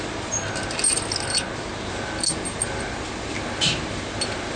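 A few light metallic clinks and taps as cylinder-head bolts and hand tools are handled on a diesel engine's cylinder head, the clearest about one, one and a half and two and a half seconds in.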